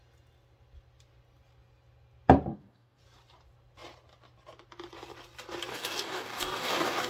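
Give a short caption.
Dried chili peppers rustling and rattling as they are tipped into a plastic food-processor bowl. Sharp plastic knocks follow as the bowl and tray are handled.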